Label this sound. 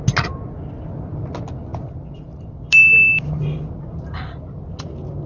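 ding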